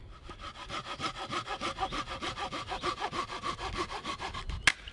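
Folding pruning saw cutting through a log by hand, in quick, even back-and-forth strokes at about five a second. The sawing stops almost five seconds in with a single sharp crack.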